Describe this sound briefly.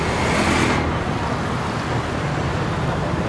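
Road traffic: a steady wash of vehicle engines and tyre noise.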